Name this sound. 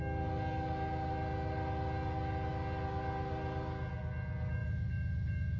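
train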